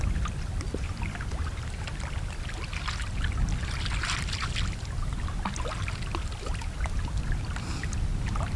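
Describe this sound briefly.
Small waves lapping and trickling against the rocky shore of a lake, with a low wind rumble on the microphone.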